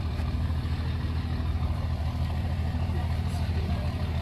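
An engine idling steadily, a constant low rumble, with people talking faintly underneath.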